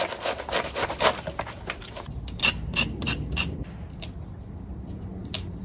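A knife trimming and scraping young radish greens by hand: a quick run of short crisp cutting strokes for about four seconds, then a few scattered clicks.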